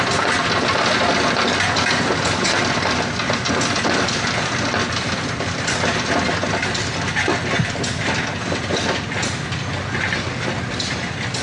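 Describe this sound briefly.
Horse-drawn road grader clattering and rattling over a dirt road, its steel frame, wheels and chains clanking as the blade scrapes the ground.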